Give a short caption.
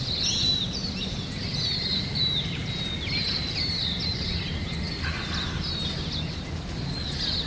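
Many small birds chirping at once, a steady chorus of quick, overlapping high calls.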